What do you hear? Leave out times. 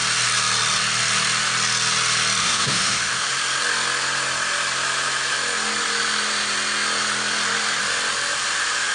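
A handheld cordless power tool running almost without a break, its motor pitch stepping up and down as it works at the base of an old kitchen faucet being removed.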